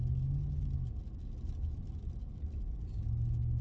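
Car interior driving noise: a low steady engine hum over road rumble, heard from inside the cabin. The hum drops away about a second in and comes back near the end.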